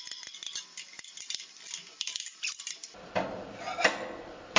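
Hammer striking tack-welded angle iron to knock it loose from quarter-inch steel plate. There are rapid light metallic taps and clinks for about three seconds, then a few heavier clangs, the loudest near the end, as the tack welds give way.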